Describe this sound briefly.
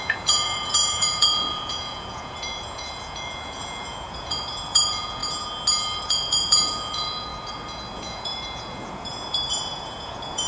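Cowbells on the collars of grazing cows clanking irregularly as the cattle move their heads.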